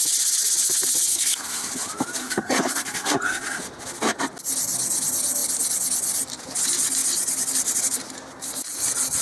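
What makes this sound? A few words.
spray can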